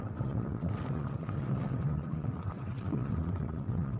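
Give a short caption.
Strong wind buffeting the microphone, with water splashing around an inflatable kayak as it is paddled through choppy waves. A single sharp knock late on.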